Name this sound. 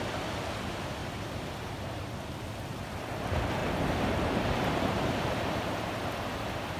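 ocean waves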